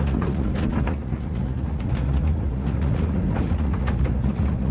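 Wind buffeting the microphone: a steady low rumble with scattered faint clicks.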